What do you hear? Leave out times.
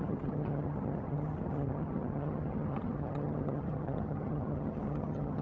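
Outdoor city ambience: a steady rumble of traffic with no distinct events, and a few faint ticks.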